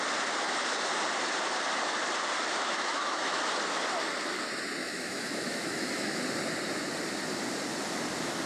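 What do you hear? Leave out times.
Small Mediterranean waves breaking and washing in the shallows.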